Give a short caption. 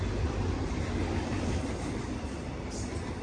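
BNSF intermodal freight train's container and trailer cars rolling past close by.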